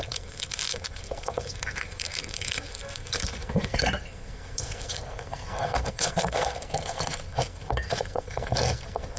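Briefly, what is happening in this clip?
Knife chopping on a wooden cutting board.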